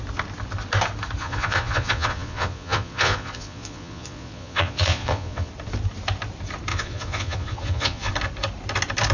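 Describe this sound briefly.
Irregular small clicks and taps of a screwdriver turning out screws from a laptop's plastic bottom case, with a few louder knocks spread through as the case is handled.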